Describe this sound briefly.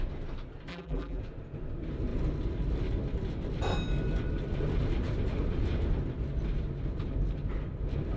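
V3A articulated tram running along its track: a steady rumble of wheels on rails with scattered clicks.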